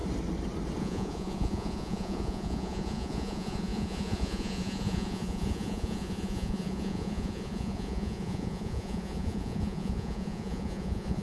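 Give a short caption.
Tractor-driven thresher running steadily under a Fiat tractor's diesel engine: a continuous loud, even mechanical drone of engine and threshing drum.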